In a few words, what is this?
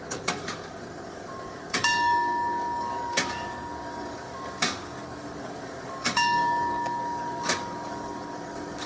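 crossing bell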